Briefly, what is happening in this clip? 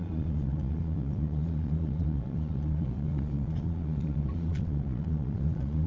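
Steady low rumble inside an airliner's cabin on approach: engine and airflow noise heard from a window seat.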